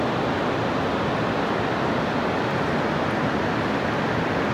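Steady rush of a fast mountain river: an even, unbroken noise.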